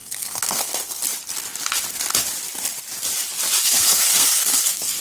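Clear plastic shrink wrap being peeled and pulled off a Blu-ray case, a continuous crinkling and crackling of thin cellophane, loudest near the end before it stops.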